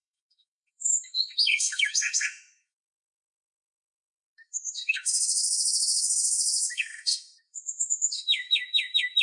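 Common nightingale (Luscinia megarhynchos) singing three phrases with short pauses between them: a jumble of quick notes, then a long, high, very rapid trill, then a string of fast repeated notes.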